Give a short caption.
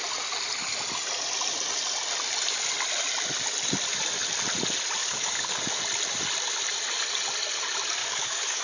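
Water flowing and splashing steadily into the fish tank of an aquaponics system, a continuous running-water trickle.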